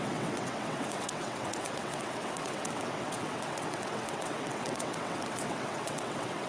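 Wood campfire burning with a steady hiss and crackle, with a few sharp pops about a second in, just after, and a pair near the end.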